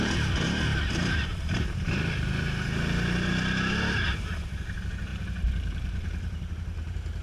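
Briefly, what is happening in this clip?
Can-Am ATV engine running as it is driven through deep marsh water.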